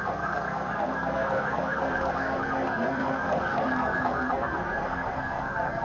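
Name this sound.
siren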